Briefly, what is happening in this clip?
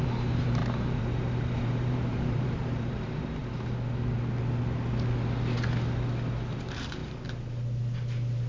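A steady low mechanical hum, with a few light clicks scattered through it.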